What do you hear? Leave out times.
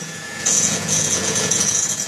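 Electric hand mixer switched on and running, its beaters whisking eggs into creamed butter and sugar in a glass bowl. It starts suddenly and the sound swells and eases as the beaters move through the batter.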